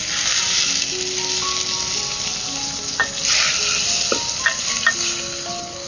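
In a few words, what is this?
sizzling food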